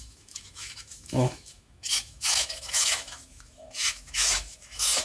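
Hand file stroked along the small blade of a Victorinox Huntsman pocket knife, reshaping and sharpening the worn edge. About eight short scraping strokes come in a row, starting about one and a half seconds in, with a brief scrape shortly before them.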